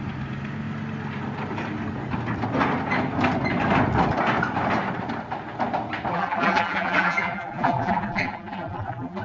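Pickup truck engine running as it tows a tandem-axle gooseneck flatbed trailer loaded with corrugated galvanized metal culvert pipes. From about two and a half seconds in, the trailer and pipes rattle and clank over rough ground.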